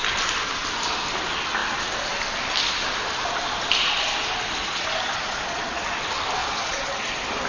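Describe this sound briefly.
Water dripping in a cave: drops falling irregularly into pooled water, each a short plink at a different pitch, over a steady hiss.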